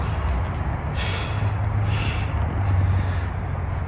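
A person breathing close to the microphone, two breaths about a second apart, over a steady low hum.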